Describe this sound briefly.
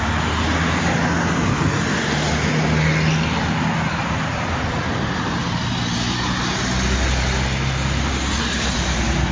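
Road traffic noise.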